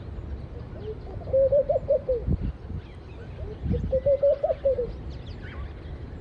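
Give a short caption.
Laughing doves cooing.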